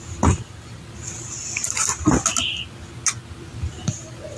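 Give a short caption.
Handling noise from a sneaker, its paper hang tag and the tissue paper in its cardboard box: scattered sharp clicks and knocks with brief rustles between.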